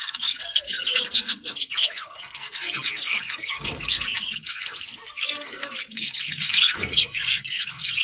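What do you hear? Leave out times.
A flock of budgerigars chattering and squawking together, a dense unbroken stream of rapid high chirps and squawks.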